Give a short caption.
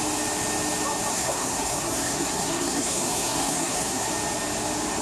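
Cyclone-filter industrial vacuum cleaner running steadily, its hose and floor nozzle sucking up spilt powder paint, a constant rush of air with a low steady hum.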